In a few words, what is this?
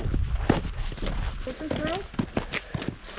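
footsteps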